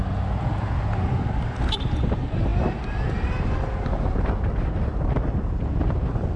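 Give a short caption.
Road traffic at a stop: a steady low engine hum from an idling pickup truck and cars alongside, with engine pitch rising and falling as vehicles move off.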